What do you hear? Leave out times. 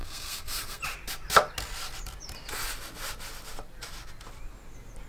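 Close-up handling sounds of a Shimano XTR hydraulic disc-brake bleed: a plastic syringe drawing mineral oil from a bottle and a bleed funnel being fitted to the brake lever, with rubbing, small clicks and light knocks throughout.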